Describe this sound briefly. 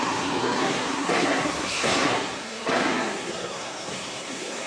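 Liquid filling and screw-capping machine running.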